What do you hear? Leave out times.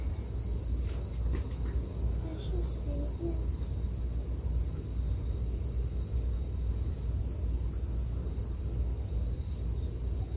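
Crickets chirping in a faint, steady, high pulsing trill over a low, even background rumble.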